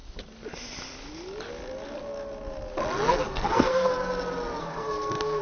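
Surron electric dirt bike's motor whining, rising in pitch as it pulls away, then a steady, slowly falling whine at speed with wind and tyre noise coming in about two and a half seconds in.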